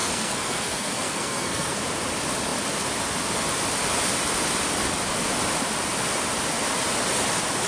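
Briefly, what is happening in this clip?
Steady, loud rush of sea surf breaking against a rocky volcanic shore.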